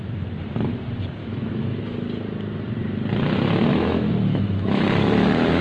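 Roadside traffic: motor vehicle engines running and vehicles passing close by, growing louder from about halfway through as nearer vehicles go past.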